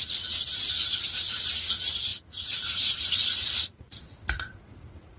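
A 1200-grit sharpening stone is rubbed back and forth with light pressure on a wet granite lapping plate in fine 14/10 abrasive slurry, making a steady gritty hiss. The hiss breaks off briefly about two seconds in and stops about three and a half seconds in, followed by a faint tap.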